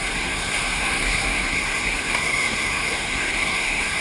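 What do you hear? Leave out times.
Whitewater rapids rushing steadily over rocks, a constant hiss of churning water, with a few faint knocks along the way.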